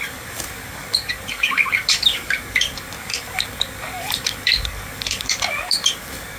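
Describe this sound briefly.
A two-day-old quail chick peeping: short high chirps in irregular clusters, some sliding in pitch.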